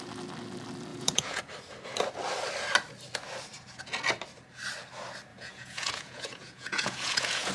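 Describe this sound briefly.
Kitchen sounds while a hot pot cooks on the stove.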